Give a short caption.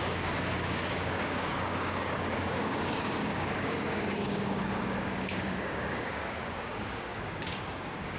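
City street traffic.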